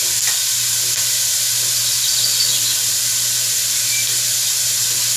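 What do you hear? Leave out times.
Diced onion and carrot sizzling in butter and olive oil in a nonstick pot, sweating until translucent.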